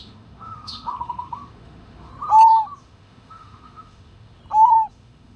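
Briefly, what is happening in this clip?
Caged zebra dove (Sumbawa perkutut) cooing.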